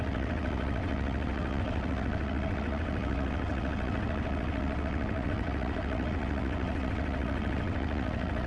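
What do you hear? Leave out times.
14 hp Nibbi MAK 17 walking tractor running steadily under load, driving a Belloni MTP 700 flail shredder that cuts through lawn grass.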